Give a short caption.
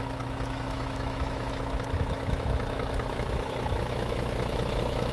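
Scania R500 truck's 13-litre inline-six diesel idling steadily.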